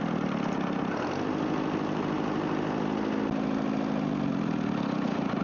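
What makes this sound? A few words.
tractor engine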